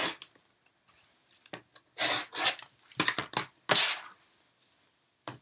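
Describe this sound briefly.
Rotary cutter rolling through fabric against a cutting mat in a series of short strokes, with the fabric rustling as it is handled and smoothed between cuts.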